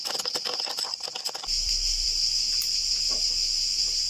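Steady high-pitched chirring of crickets, with a quick run of light clicks during the first second and a half.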